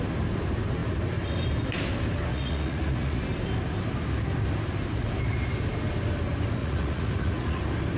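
Steady city traffic noise, motorbikes and cars on wet streets, with a low rumble throughout. A brief high chirp sounds about two seconds in, and a few faint short high tones come and go.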